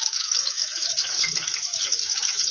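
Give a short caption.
Sliced onions sizzling in hot oil in a steel pot.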